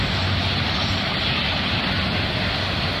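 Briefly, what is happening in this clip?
Florida East Coast Railway freight train's autorack cars rolling across a railroad bridge: a steady low rumble.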